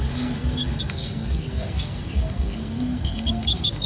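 Outdoor ambience: small birds giving scattered short, high chirps, several in quick succession about three and a half seconds in, over a steady low rumble.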